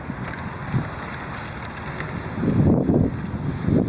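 Wind rushing over a handheld camera's microphone as it moves along on a bicycle: a steady rush, with a louder rumbling buffet in the second half.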